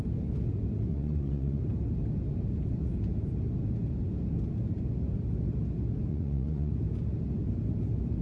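Steady low rumble inside the cabin of an Airbus A330-300 in the climb: the Rolls-Royce Trent 700 engines and airflow heard from a window seat over the wing.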